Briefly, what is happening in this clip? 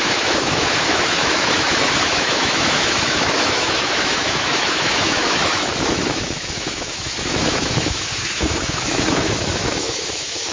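Handheld steam car-wash gun hissing steadily as it blasts steam onto a car's bodywork, easing off briefly a few times.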